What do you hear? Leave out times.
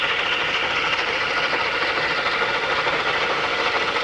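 Unrebuilt Bulleid Battle of Britain class 4-6-2 steam locomotive working a train, its steady exhaust and running noise slowly growing louder as it approaches.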